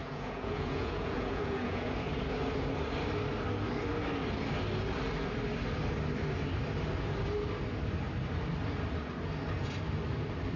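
A field of IMCA Modified dirt-track race cars running at racing speed, their V8 engines blending into one steady sound.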